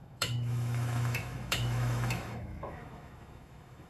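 Homemade 120-volt AC mains-powered e-cigarette fired twice. Each press of the switch sets off a sharp click from its 24-volt AC relay, then a steady low electrical buzz with a hiss as the coil vaporises while he draws: the first lasts about a second, the second about half a second.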